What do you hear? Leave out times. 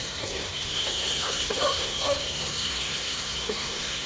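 Tomatoes, onion, garlic and ginger frying in oil in a pan, a steady sizzle while the tomatoes cook down, with scattered light clicks and ticks.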